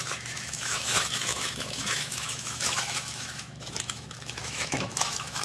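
Newspaper packing paper crinkling and rustling in irregular bursts as wrapped items are handled and put back into a cardboard box.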